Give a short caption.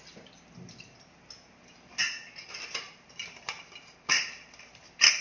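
Aluminium pressure cooker being closed.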